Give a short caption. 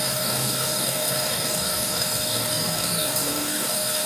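Electric motor on an engine test stand belt-driving a Harley-Davidson Shovelhead V-twin, turning the engine over without it firing.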